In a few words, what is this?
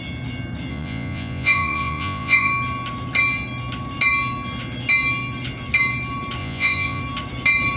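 crossing bell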